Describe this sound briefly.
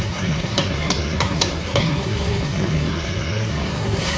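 Cauliflower florets sizzling as they fry in spiced masala in a kadai, over a steady low hum.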